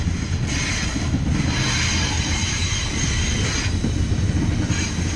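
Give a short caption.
Double-stack container train's steel wheels running on the rail as the well cars pass, a steady low rumble under a loud high-pitched squeal from wheel-on-rail friction. The squeal fades briefly a few times and comes back.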